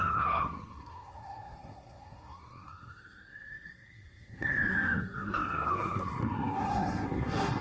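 Fire truck siren in a slow wail, its pitch sliding down and back up about every five seconds. It turns fainter about half a second in and comes back loud about four and a half seconds in.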